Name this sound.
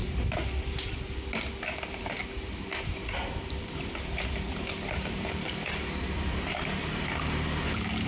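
spoon stirring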